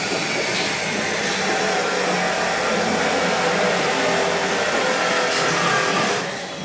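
A steady rushing noise with no pitch. It holds level for almost seven seconds, then drops away fairly suddenly about a second before the end.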